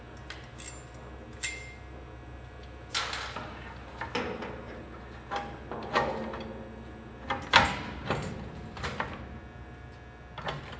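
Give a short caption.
Metal Leverlock clamp ring being fitted around the rim of a metal IBC drum cover: irregular metallic clinks, jingles and knocks.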